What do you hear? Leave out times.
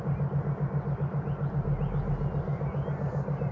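Distant Class 50 diesel locomotive, its English Electric 16-cylinder engine a steady low drone with a fast, even throb, fading slightly.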